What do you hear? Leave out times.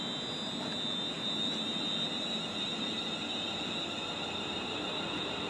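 Siemens Desiro Class 350 electric multiple unit moving slowly past the platform.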